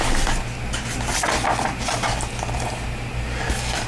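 Pages of a glossy softcover magazine being opened and turned by hand: faint, brief paper rustles, a few of them, near the start, about one and a half seconds in, and near the end.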